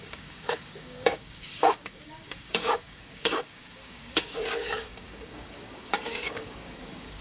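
A slotted metal spatula scraping and clanking against a metal wok in irregular strokes as green beans and pork are stir-fried, with a sizzle underneath.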